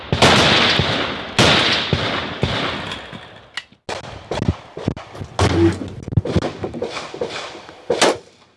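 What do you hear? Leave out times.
AR-style semi-automatic rifle shots.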